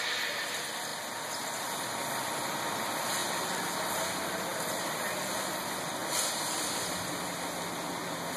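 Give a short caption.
Fire truck's diesel engine running steadily at the fire scene, with a constant rushing hiss over it.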